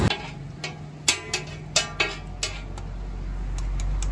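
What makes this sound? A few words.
spatula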